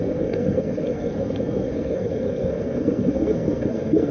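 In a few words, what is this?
underwater bubbles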